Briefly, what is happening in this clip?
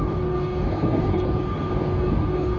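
Airbus A320 cabin noise while taxiing: the engines run at low power with a steady whine and an on-off tone over a low rumble.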